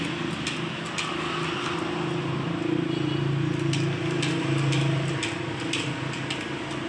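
An engine running with a steady hum that swells around the middle, with scattered sharp metallic clicks and taps.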